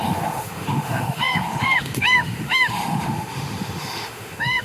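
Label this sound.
animal call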